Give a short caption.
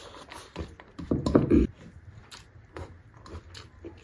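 Close-miked chewing and biting of rice with fermented bamboo shoot (soibum) dishes: many short crunches and wet mouth clicks.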